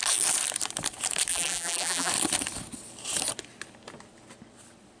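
Plastic foil wrapper of a trading-card pack being torn open and crinkled in the hands for about three and a half seconds, then only faint card handling.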